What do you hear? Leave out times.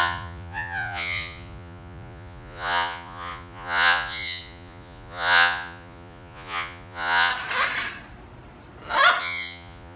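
Parrots squawking and calling over and over.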